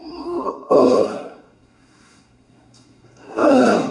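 A man's voiced exertion groans, "ooh"-like, as he pulls dumbbells back in a chest-supported row. There is one drawn-out, falling groan in the first second and a half, a quiet pause, and another near the end.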